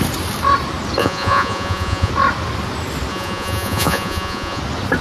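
Split firewood pieces knocking against each other and the rock as they are handled and set down: a few sharp wooden clacks, the loudest about a second in.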